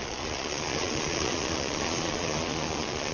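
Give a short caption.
Surf washing in over a rocky shore, with wind on the microphone.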